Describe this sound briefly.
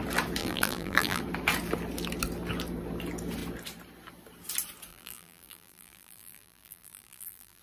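A person chewing a chocolate-covered cherry close to the microphone.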